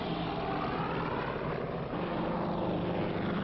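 Piston engines of propeller transport planes droning steadily overhead, their pitch wavering up and down.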